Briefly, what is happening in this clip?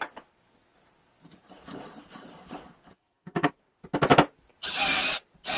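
Wood screws being driven by hand with a screwdriver into plywood parts, with scattered clicks and knocks as the wooden pieces are handled.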